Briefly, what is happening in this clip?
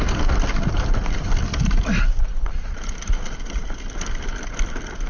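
Drift trike rolling fast over wet asphalt with wind rushing on the microphone.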